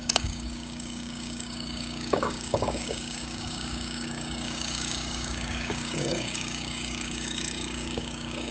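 A few sharp clicks and small taps of a screwdriver and fingers working at a generator's plastic control panel and switch, over a steady low hum.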